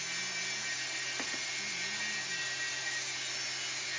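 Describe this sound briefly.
Manual metal lathe running.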